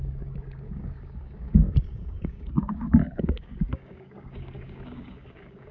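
Water sloshing and dripping around a GoPro in its waterproof housing as it is lifted out of a pond, with several knocks from handling the case. A steady low hum stops about three and a half seconds in.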